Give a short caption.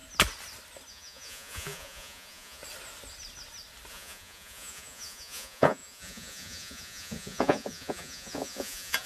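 A knife chopping on a wooden cutting board.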